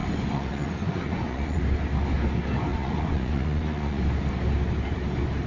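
Steady engine and road rumble heard inside the cab of a large vehicle cruising on a highway, heavy in the low end with an even road-noise hiss above.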